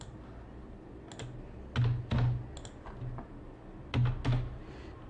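Computer keyboard keys being pressed: a few light clicks, then two pairs of louder key presses about two seconds apart.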